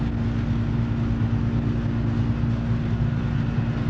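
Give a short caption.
Steady low mechanical hum of commercial kitchen equipment.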